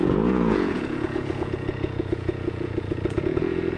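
Enduro motorcycle engine blipped once in the first second, its pitch rising and falling, then settling to a steady, evenly pulsing idle.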